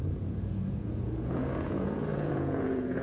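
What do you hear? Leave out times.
Ram R/T pickup's Hemi V8 engine and exhaust, running steadily at low revs as the truck drives.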